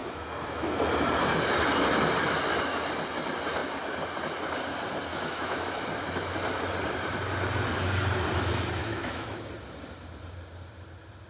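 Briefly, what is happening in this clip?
An M8 electric multiple-unit train rumbles past on the rails. After a short lull, a locomotive-hauled train of coaches rolls by, its wheels giving a steady high-pitched squeal.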